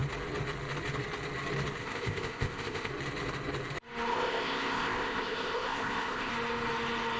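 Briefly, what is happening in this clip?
Electric blender motor running steadily, blending a jug of milk, bananas and dates.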